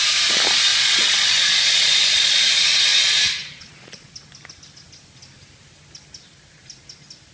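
Compressed air hissing steadily through an inflator hose into a manure spreader's tyre, cutting off suddenly about three seconds in. After that only a few faint clicks.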